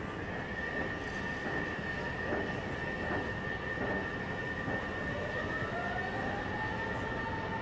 berlin südkreuz, elevators and escalators - escalator 1st floor
recorded some transportation devices while waiting for a train arrival.